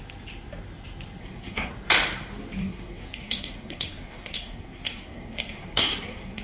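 Scattered finger snaps from a few audience members in a reverberant auditorium, the snapping growing denser as more people join in. Two louder, sharper cracks stand out about two and six seconds in.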